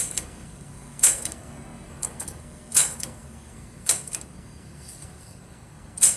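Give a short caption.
Old Royal manual typewriter being typed on slowly, one key at a time.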